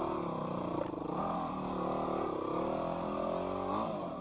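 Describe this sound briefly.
Yamaha WR250F's 250 cc four-stroke single-cylinder engine on low-speed throttle over rocks, revving up and falling back again and again.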